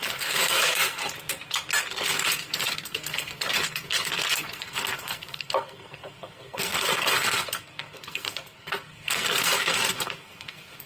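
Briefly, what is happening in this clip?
Plastic packets of a kabsa spice kit crinkling and crackling as they are handled and slit open with a knife.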